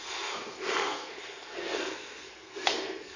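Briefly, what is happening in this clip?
Karate sparring contact.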